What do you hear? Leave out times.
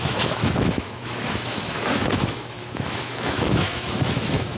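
Barefoot taekwondo form performed at a brisk pace on foam mats.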